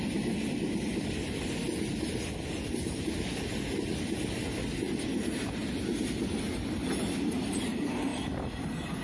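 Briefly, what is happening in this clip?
Freight train led by a GE E42C electric locomotive.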